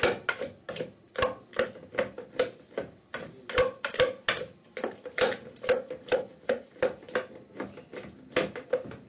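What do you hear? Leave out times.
Wooden pestle pounding tomatoes and chopped greens in a mortar.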